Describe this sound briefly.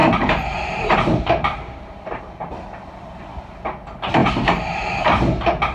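Clausing Storm CNC vertical mill doing automatic tool changes.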